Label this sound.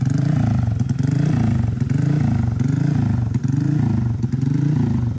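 scooter engine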